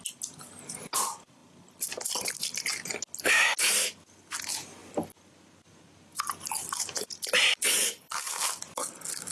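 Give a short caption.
Close-miked mouth eating sounds: candy and gum being bitten, crunched and chewed.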